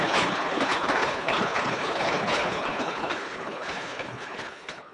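Heritage railway passenger carriages rolling past, their wheels clicking over the rail joints in a steady clickety-clack over a rumble. The sound fades away as the last carriage pulls off down the line.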